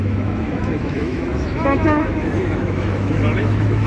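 Voices of people talking in the background, a phrase about two seconds in and another near the end, over a steady low hum.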